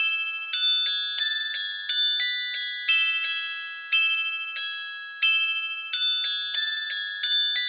Pl. des Héros, Brebières, France - Brebières - carillon de l'hôtel de ville
Brebières (Pas-de-Calais)
Carillon de l'hôtel de ville (en extérieur sur la façade)
Suite de ritournelles automatisées.
Hauts-de-France, France métropolitaine, France, 8 June 2020, 10:00